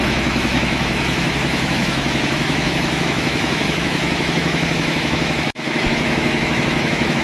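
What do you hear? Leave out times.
Band sawmill running steadily, its drive engine and blade cutting a large trembesi log, with three brief sharp dips in the sound.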